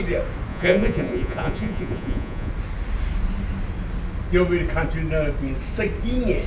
婦聯公園, Taipei City, Taiwan - Two elderly
Songshan District, Taipei City, Taiwan